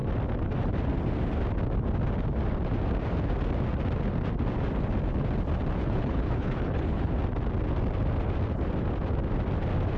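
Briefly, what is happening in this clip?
Steady rush of spray and bow wave along the hull of a 60-foot Symbol motor yacht running at speed through choppy water, mixed with wind noise on the microphone.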